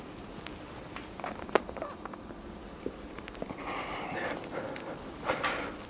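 A man breathing hard while doing pull-ups with knee raises on a bar: two forceful exhales, about four and five and a half seconds in. A sharp click about two seconds in, with faint scattered clicks around it.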